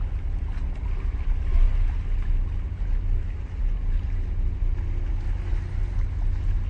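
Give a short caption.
Wind buffeting the microphone as a steady, fluctuating low rumble, with waves washing against concrete breakwater tetrapods.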